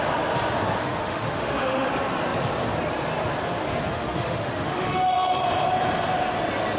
Ciudad universitaria, universidad de antoquia, Medellín, Aranjuez, Medellín, Antioquia, Colombia - Coliseo UdeA